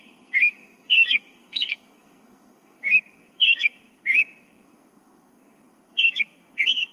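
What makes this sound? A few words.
bird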